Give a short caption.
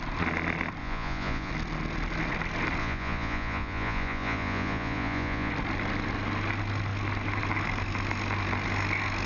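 Four-stroke Briggs & Stratton racing kart engine running flat out on track, its pitch rising and falling with the throttle through the corners, heard from on board the kart.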